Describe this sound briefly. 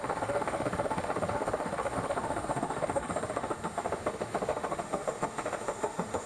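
Whirlpool front-loading washing machine spinning: a loud drum rumble with a high motor whine.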